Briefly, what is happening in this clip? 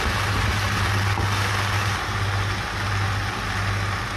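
Chopped zucchini, potatoes, carrots and onions sizzling in oil in a stainless steel pot while being stirred.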